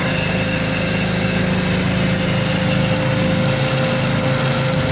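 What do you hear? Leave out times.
Oxy-fuel cutting torch piercing and cutting steel plate.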